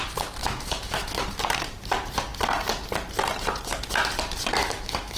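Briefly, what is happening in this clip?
Small round oracle cards being drawn one at a time from a deck in the hand and laid down on a table: a quick, uneven run of light card flicks and clicks.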